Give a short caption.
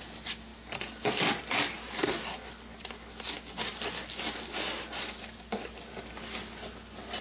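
Paper and cardboard packaging being handled.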